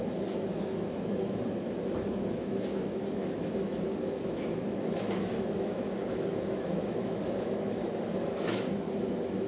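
A forge running with a steady, even rushing noise. Metal tools clink faintly a few times, the sharpest clink near the end.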